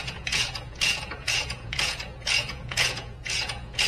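Hand socket ratchet with an extension and hex bit clicking in short bursts about twice a second as it is swung back and forth, backing out the thread-locked 8mm hex main bolt of a motorcycle's forward-control shift peg.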